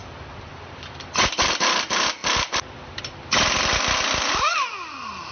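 Pneumatic impact wrench hammering bolts loose on a bus's rear hub cap: a string of short rattling bursts, then one longer run of about a second. Twice near the end it spins briefly, its whine rising then falling away as it winds down.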